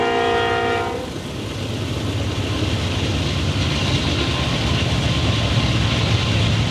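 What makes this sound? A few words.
train horn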